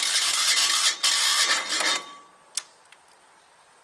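Small diesel engine in a garden tractor being turned over, loud and uneven for about two seconds with a short break about a second in, then stopping. A single click follows near three seconds.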